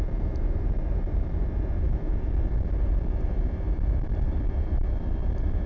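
Airbus A320 heard from inside the cabin by the wing during the takeoff roll: the jet engine runs steadily at high thrust over a heavy low rumble from the wheels and runway, with a faint steady whine above it.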